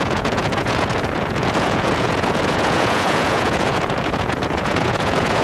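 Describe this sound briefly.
Small helicopter in low flight, heard from a camera mounted outside the cabin: a steady, loud rush of wind over the microphone mixed with the running rotor and engine.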